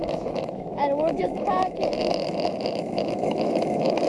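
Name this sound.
child's voice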